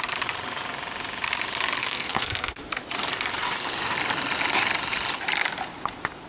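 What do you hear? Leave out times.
Airsoft gun firing suppression fire: scattered sharp shots.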